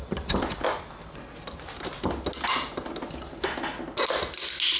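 Scattered light clicks and knocks of metal hand tools: a socket extension and ratchet wrench being fitted into a 3D-printed gear clamped in a steel bench vise, ready to load it.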